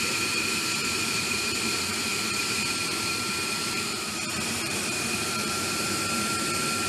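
Steady hum and hiss of equipment inside a B-1 Lancer bomber's crew compartment, with a faint steady high whine.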